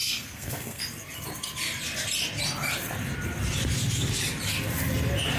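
Leaves rustling and scratching against the phone as it is pushed through the branches, with scattered short crackles and a low rumble of handling or wind noise that grows stronger about halfway through.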